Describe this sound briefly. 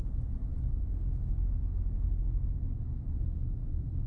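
Low, steady rumble of a car on the road, engine and tyre noise, with a few faint clicks.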